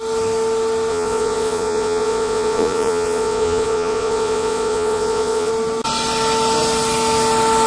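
Vacuum cleaner motor running steadily with a high, even whine over a rushing hiss; the hiss grows brighter about six seconds in.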